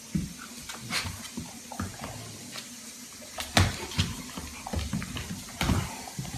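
Two dogs play-wrestling on a blanket over a hardwood floor: irregular claw clicks and scuffling with dull thumps, the sharpest knock about three and a half seconds in.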